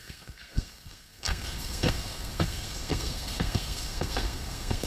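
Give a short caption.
Two hard strikes of a hand tool into the dirt of a trail step.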